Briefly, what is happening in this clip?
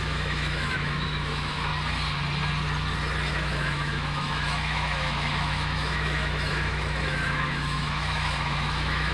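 Ventrac tractor's engine running steadily as it drives the Tough Cut mower through tall, overgrown grass, getting louder as it comes closer.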